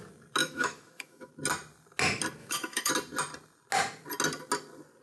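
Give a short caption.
Crank installer tool being wound in to pull a Wiseco crankshaft's bearing into a Yamaha Raptor 660 crankcase.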